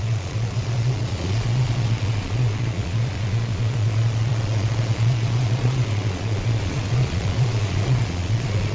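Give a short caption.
Quad ATV engine running steadily during a ride, a constant low drone.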